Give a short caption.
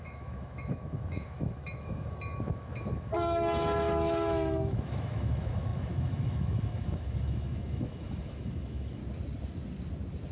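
Freight locomotive air horn on CN EMD SD75I diesels.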